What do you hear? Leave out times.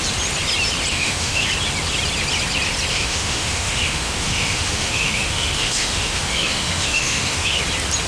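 A large number of songbirds calling together in a dense, unbroken chorus of short chirps and chatter, over the steady hiss of a heavy downpour.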